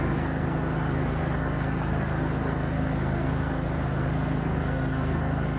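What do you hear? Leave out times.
DJI Agras T30 agricultural spray drone hovering and spraying, its electric rotors giving a loud, steady hum.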